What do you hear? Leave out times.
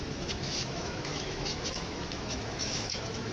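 Paper crinkling and rustling in the hands as an origami model is folded and creased: irregular short crackles, a few sharper ones, over a steady low room hum.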